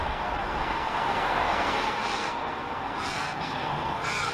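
Steady road traffic noise, with a car passing close by at the start. A bird calls three times, about a second apart, from about two seconds in.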